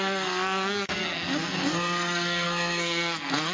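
55cc mini motocross bike engines running at high revs close by, a held buzzing note that drops and climbs back twice, about a second in and near the end, as the throttle is closed and opened again.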